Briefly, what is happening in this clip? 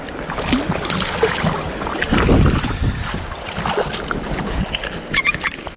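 Choppy sea water lapping and splashing around a wading angler.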